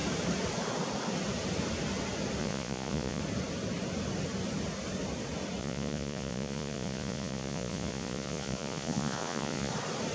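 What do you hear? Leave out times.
Steady rushing noise of wind and sea surf, with wind buffeting the microphone.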